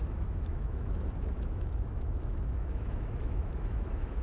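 A steady, deep rumbling noise with no clear tone, strongest in the bass.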